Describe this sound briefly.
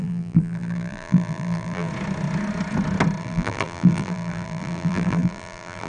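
A VCR loading and playing a VHS cassette.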